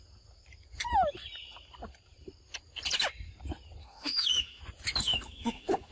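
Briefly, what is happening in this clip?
Forest ambience with steady high-pitched tones and scattered clicks and knocks, broken by a few short falling calls.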